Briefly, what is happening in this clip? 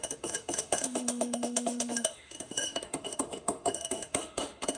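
Handheld whisk beating coffee and protein shake in a glass measuring cup, the whisk clinking rapidly and continuously against the glass.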